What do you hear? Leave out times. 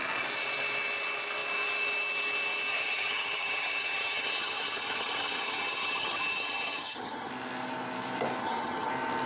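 Narrow-bladed table power saw cutting a curved line through a pine board.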